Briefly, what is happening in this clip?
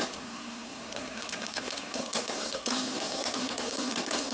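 Canon X-710 colour plotter, an ALPS pen-plotter mechanism, printing text in several colours.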